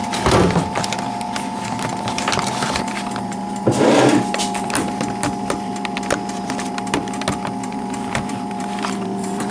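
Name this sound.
hum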